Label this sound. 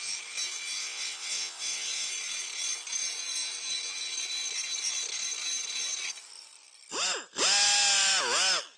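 grinder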